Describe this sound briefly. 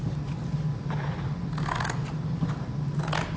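Scissors cutting watercolor paper: a handful of short, irregular snips, faint and spread through the moment.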